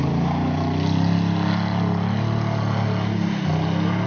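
A GMC pickup truck's engine running at a near-steady pitch during a racing run, heard as a continuous drone.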